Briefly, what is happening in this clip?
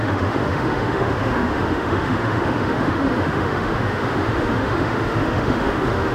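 Stream water rushing steadily over rocks in a small cascade, an even, unbroken rush.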